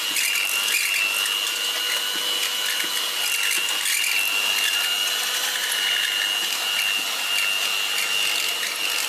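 Electric hand mixer running at a steady speed, its twin wire beaters whisking chocolate cake batter in a glass bowl: a constant high motor whine over a whirring rush, with scattered light clicks and rattles as the beaters knock the bowl.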